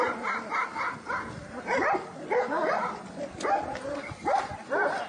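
Several Kangal dogs fighting, giving a rapid, overlapping run of short barks and higher-pitched cries.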